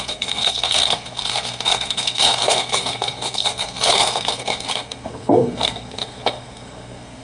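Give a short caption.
Hands tearing open a trading-card hanger box and crinkling its packaging, in irregular bursts of ripping and rustling.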